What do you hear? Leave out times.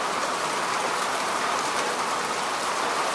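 Steady heavy rain: an even, continuous hiss with scattered sharp ticks of single drops, with no thunder.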